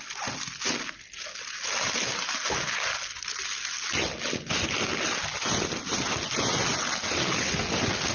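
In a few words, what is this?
gift wrapping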